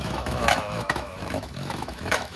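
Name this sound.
spinning top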